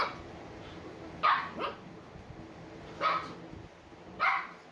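Shiba inu puppies barking: five short barks at uneven intervals, two of them in quick succession about one and a half seconds in.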